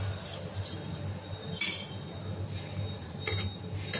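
Steel spoon scraping and clinking against a stainless steel idli plate as a steamed thatte idli is loosened around its edge. One sharp metallic clink with a brief ring comes about two seconds in, and two lighter clinks come near the end.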